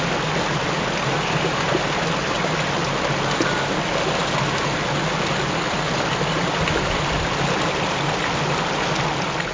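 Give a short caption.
Steady rushing, water-like noise with no clear pitch.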